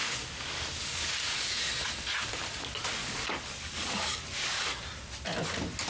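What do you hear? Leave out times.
Wooden chest of drawers being handled: a drawer slid open and things inside moved about, giving a series of scrapes and sharp knocks.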